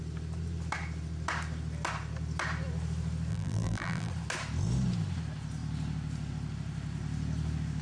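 Off-road trial vehicle's engine idling, with three brief revs that rise and fall, two close together in the middle and one near the end. During the first half there are about six sharp metallic pings, roughly half a second apart.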